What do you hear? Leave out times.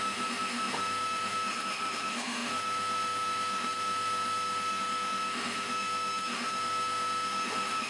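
A steady electric motor whine over a low hum from a running power hammer, with no distinct hammer blows.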